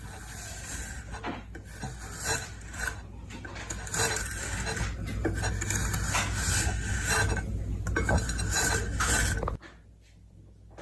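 Hard cheese being grated on a metal box grater: a run of uneven rasping strokes that grow stronger, then stop abruptly about nine and a half seconds in.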